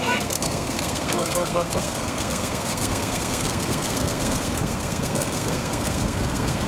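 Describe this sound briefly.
Steady rumble of a vehicle driving along the road with wind on the microphone.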